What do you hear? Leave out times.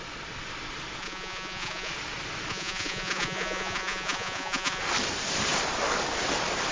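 Ford Ranger Raptor driving through a shallow creek crossing.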